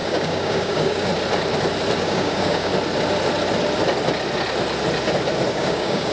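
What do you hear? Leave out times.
Fairmont MT14 rail motorcar running along the track, its engine, chain drive and wheels on the rails making a steady mechanical rumble.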